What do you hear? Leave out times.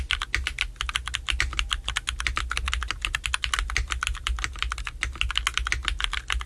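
Continuous fast typing on a Cloudline TKL mechanical keyboard with broken-in Cherry Vintage Brown switches, an aluminium plate and GMK Blot keycaps: a dense, even stream of key clicks and clacks, over a faint steady low hum.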